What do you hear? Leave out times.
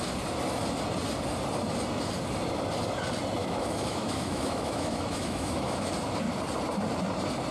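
EF66 electric locomotive hauling a long container freight train past at close range.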